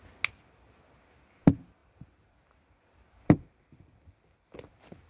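Handling noise: about six sharp, irregularly spaced knocks and clicks as a small plastic glue bottle and a lump of slime are handled close to the microphone.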